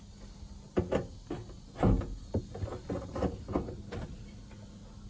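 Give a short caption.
Stainless sink strainer's locknut being screwed on and tightened from under the sink.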